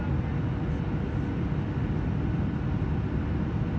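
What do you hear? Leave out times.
Steady cabin noise of a jet airliner in descent: a low rumble of engines and airflow, with a faint steady tone over it.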